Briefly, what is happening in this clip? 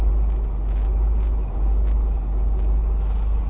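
Semi-truck engine idling, a steady deep rumble heard from inside the cab while the truck stands still in a queue.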